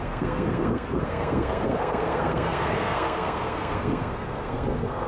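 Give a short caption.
Wind buffeting the microphone, with low rumbling gusts over the wash of sea waves.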